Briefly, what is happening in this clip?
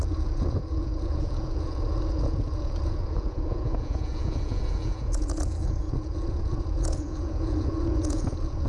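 Wind rushing over the microphone of a bike-mounted action camera as the bicycle rolls along the road, with a steady rumble and hum from the tyres.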